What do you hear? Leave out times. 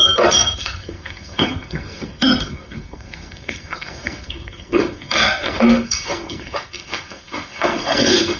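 Spoons clinking and scraping against ceramic bowls and a frying pan during a meal: scattered short knocks, some with a brief ringing clink.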